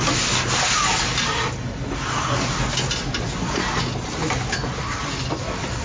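Rustling and rubbing handling noises that come and go, with a few light clicks over a low steady hum.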